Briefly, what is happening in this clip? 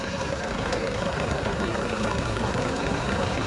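Toyota Hilux D-4D turbodiesel engine idling steadily just after start-up, with the usual diesel clatter, its drive belt and pulley bearings freshly replaced.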